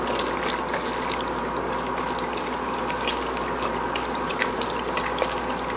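Orange plastic spatula stirring penne pasta through a thick sauce in a pot: wet squelching with many small scattered clicks.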